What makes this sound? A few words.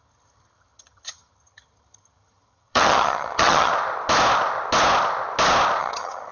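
pistol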